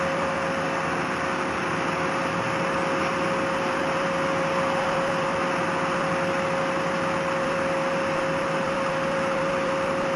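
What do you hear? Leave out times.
Fire engine's aerial ladder running, its engine and hydraulic drive giving a steady drone with a constant whine as the ladder is moved.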